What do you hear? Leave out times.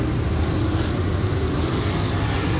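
Monster truck engines, supercharged V8s, running and revving.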